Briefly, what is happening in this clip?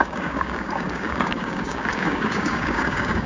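Bicycle tyres rolling over a gravel path: a steady crunching crackle, full of small ticks from the stones.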